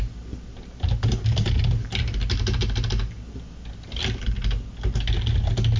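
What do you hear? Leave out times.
Computer keyboard typing in quick bursts of keystrokes with short pauses between them, faint.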